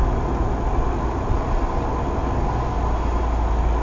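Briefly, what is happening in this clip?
Steady low rumble of a Mercedes-Benz car driving slowly through city streets, heard from inside the cabin.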